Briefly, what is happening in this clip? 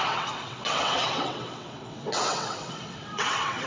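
Badminton rally.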